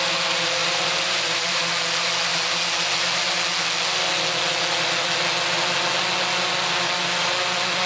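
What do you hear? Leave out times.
XK X380 quadcopter's motors and propellers whirring steadily in flight, heard from on board, over a strong hiss of rushing air.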